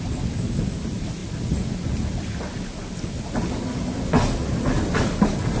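Heritage electric tram running along its track, heard on board: a steady low rumble from the wheels and motors, with a run of sharp clicks and knocks from the wheels on the rails in the second half.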